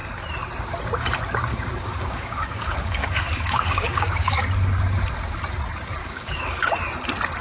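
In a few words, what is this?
stream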